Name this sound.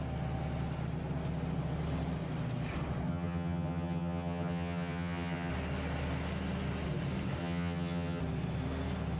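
excavator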